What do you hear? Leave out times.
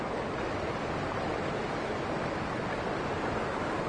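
Fast mountain river rushing over and around boulders in shallow rapids: a steady, unbroken rush of water.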